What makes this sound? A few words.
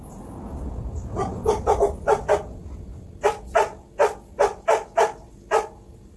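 dog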